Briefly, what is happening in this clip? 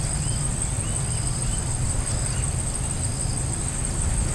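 Insects chirring steadily in a high, even band, with a fainter pulsing call a little lower, over a faint low rumble.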